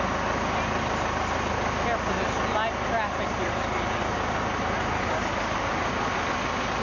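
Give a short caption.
A large vehicle's engine idling close by, a steady low hum, under the indistinct chatter of a walking crowd.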